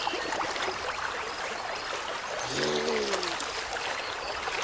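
Water trickling and lapping softly as a beaver works mud and weed onto its dam in the pond. About three seconds in comes a short falling pitched call, and a sharp click or splash just before the end.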